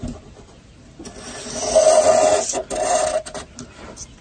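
Sharpie felt-tip marker rubbing along paper as it traces around the edge of a cardboard template. A longer stroke starts about a second in and a shorter one follows, with a few light clicks.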